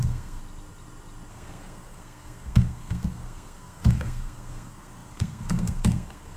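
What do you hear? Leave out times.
Typing on a computer keyboard: a few keystrokes at a time in short, irregular clusters of clicks with pauses between them.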